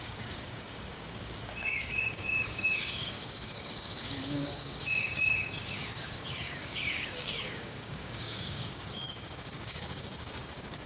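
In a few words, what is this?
insects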